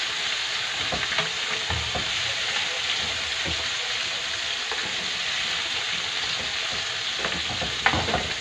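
Breaded sardine pieces sizzling in hot oil in a frying pan, with a few light clicks of a utensil against the pan as they are turned, the sharpest about seven and a half seconds in.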